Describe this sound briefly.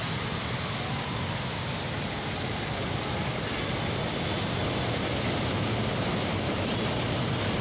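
Steady city traffic din with an elevated LRT train running along the line, and people talking nearby.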